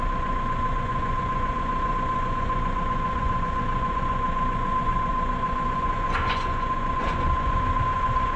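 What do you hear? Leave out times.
Tractor engine running at a steady idle with a constant whine, while a few sharp clicks sound as hydraulic hose couplers are pushed home.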